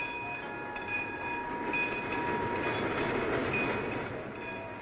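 Steam-hauled passenger train passing over a level crossing, its running noise swelling to the loudest point in the middle. Under it the crossing's warning signal sounds a repeating high ringing tone, pulsing about twice a second, as the optical and acoustic warning is active.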